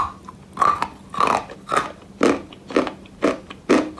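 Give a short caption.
Close-miked biting and chewing of a Russian chalk egg, a pressed egg-shaped lump of edible chalk: crisp, dry crunches.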